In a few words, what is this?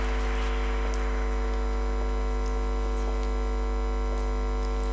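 applause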